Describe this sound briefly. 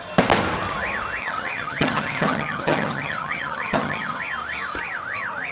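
Aerial fireworks shells bursting with sharp bangs, about eleven of them at irregular intervals.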